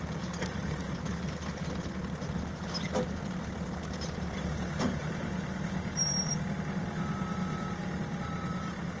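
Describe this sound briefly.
ASV RC100 tracked skid steer's Perkins diesel engine running.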